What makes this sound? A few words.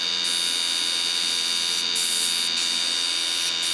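air compressor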